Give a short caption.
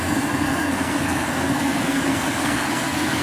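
Yanmar YH850 combine harvester running steadily under load as it cuts rice, its engine and machinery holding an even, unchanging note.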